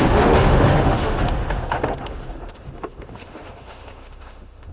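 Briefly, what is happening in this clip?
A car collision heard from inside the car.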